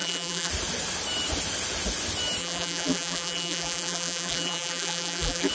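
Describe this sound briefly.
Tall waterfall's steady, even rushing hiss.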